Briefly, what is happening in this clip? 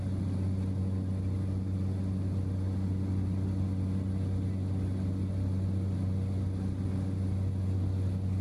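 Steady, unchanging drone of a propeller airliner's wing-mounted engine heard inside the cabin: a loud low hum with even overtones over rushing air noise.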